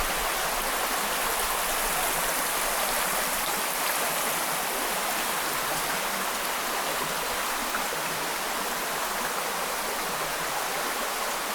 Soundscapes > Nature
A light brook rushing through Fern Canyon in the Redwoods of Northern California. Recorded with a Tascam d-05 field recorder